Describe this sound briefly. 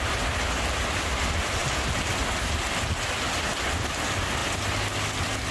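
Rain falling steadily in a dense, even hiss.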